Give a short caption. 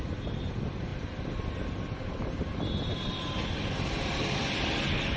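Wind rushing and buffeting the microphone at an open window of a moving bus, over the steady rumble of road and engine noise.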